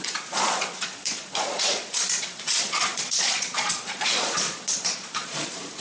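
Potbellied pig making short, irregular grunts and sniffs, about two a second, while rooting through a box of balls.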